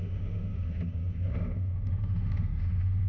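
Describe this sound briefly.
Honda Talon 1000 side-by-side's parallel-twin engine running steadily under way on a dirt trail.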